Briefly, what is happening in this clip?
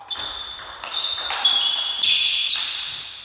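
Table tennis ball being hit back and forth: sharp clicks of the ball on the bats and the table in several rallies, with short pauses between points.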